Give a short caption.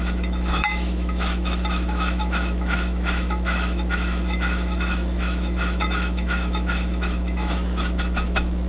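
Fingers pressing and turning a battered onion ring in a glass dish of panko breadcrumbs.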